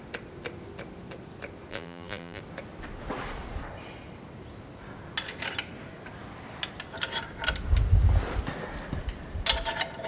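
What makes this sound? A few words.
oil can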